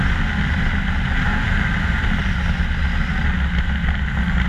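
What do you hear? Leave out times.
2014 Ski-Doo MXZ 600 snowmobile running at a steady trail cruise, its engine and track giving a continuous drone whose pitch rises and falls gently with small throttle changes.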